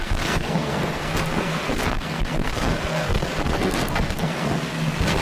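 Experimental turntable noise: records worked by hand make a loud, dense wash of rumbling noise with irregular sharp crackles and bursts over a steady low drone.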